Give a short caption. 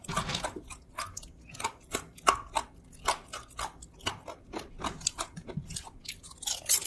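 Close-up crisp crunching and chewing of thin potato chips and sweet potato sticks, many quick crunches.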